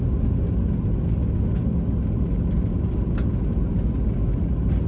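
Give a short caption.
Cabin noise of an Airbus A320 rolling down the runway after landing: a loud, steady low rumble from the engines and wheels, with a steady hum under it.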